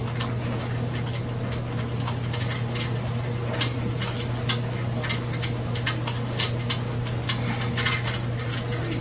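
Small irregular clicks and taps of bolts and washers being handled and fitted by hand into the base of an iOptron GEM45 equatorial mount on its tripod, a few louder clicks standing out among them, over a low steady hum.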